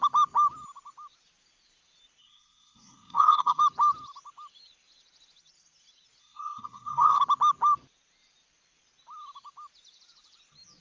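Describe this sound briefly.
Zebra dove (perkutut) singing.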